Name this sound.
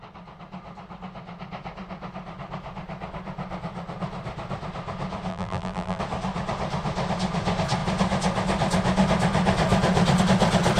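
model locomotive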